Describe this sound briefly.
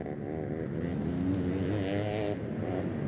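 Youth racing ATV engine running hard, its pitch rising and falling with the throttle over rough dirt track.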